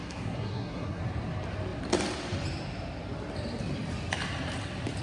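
Ball hockey play: sharp clacks of sticks and ball, with one loud hit about one and a half seconds in and a smaller one a couple of seconds later, over a steady low background rumble.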